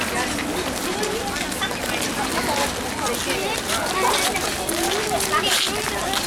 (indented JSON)
{
  "title": "Khoroo, Ulaanbaatar, Mongolei - pedestrian road",
  "date": "2013-06-01 14:37:00",
  "description": "there are beyond the loud streets roads that are only used by pedestrians, mostly through resident areas",
  "latitude": "47.91",
  "longitude": "106.91",
  "altitude": "1293",
  "timezone": "Asia/Ulaanbaatar"
}